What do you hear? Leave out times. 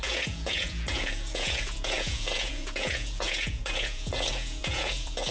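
A metal spatula scraping and stirring raw rice grains around a dry steel wok as the rice is dry-roasted, in quick repeated strokes with a rattle of grains.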